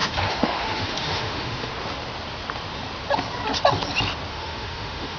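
A domestic tabby cat giving a few short meows, bunched about three and a half seconds in, with one faint call near the end. A brief breathy noise comes just at the start.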